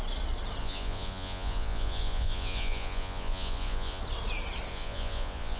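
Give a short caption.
Small garden birds, tits among them, calling with short high chirps and notes throughout.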